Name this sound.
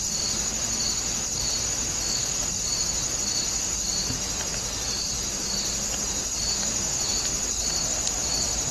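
insect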